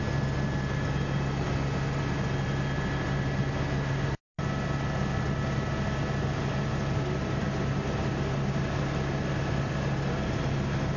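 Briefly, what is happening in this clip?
Helicopter in flight heard from inside the cabin: a loud, steady drone of engine and rotor with a low hum and several fainter higher tones.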